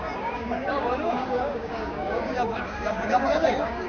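Several people talking over one another: low, overlapping chatter with no single clear voice.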